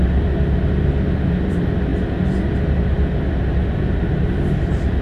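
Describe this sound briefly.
Stadler Class 755 FLIRT bi-mode train running under diesel power, heard from inside the carriage beside the power pack. The diesel generator engines give a steady low drone.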